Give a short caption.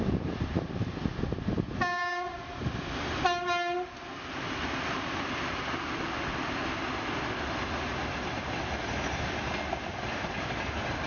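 A 2TE116 twin-section diesel locomotive passes with its engines running.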